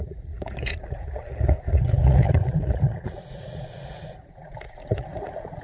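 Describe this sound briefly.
A scuba diver's regulator heard underwater: bubbling surges of exhaled air alternating with hissing inhalations, about two breath cycles, muffled as heard through a waterproof camera housing.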